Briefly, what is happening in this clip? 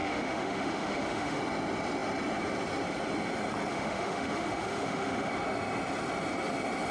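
Aluminium twin-hull passenger ferry with twin MTU V16 diesels and waterjet propulsion running as it passes close by: a steady drone with a thin high tone over it.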